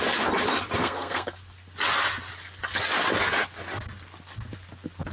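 Several short rustling and handling noises, as of items and plastic being moved about on a table, over a low steady hum.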